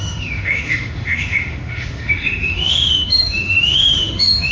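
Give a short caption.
Songbirds singing in bouts of quick, warbling chirps, with short pauses between phrases, over a steady low background rumble.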